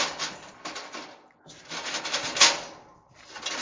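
Hands working inside an opened clothes dryer cabinet: irregular clicking, scraping and clattering of sheet metal, parts and wiring, with one sharp knock about two and a half seconds in.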